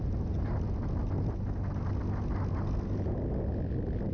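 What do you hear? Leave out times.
Motorcycle engine running steadily at road speed, with wind rushing over the microphone.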